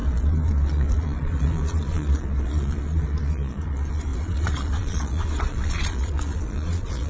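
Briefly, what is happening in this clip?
Water sloshing and splashing in a washbasin as hands rub and wash a baby monkey, over a steady low rumble.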